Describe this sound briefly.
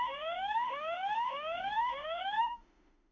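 GALAYOU G2 home security camera's built-in siren sounding.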